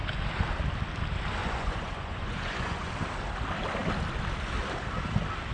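Wind buffeting the microphone in an uneven low rumble, over a steady rush of river water.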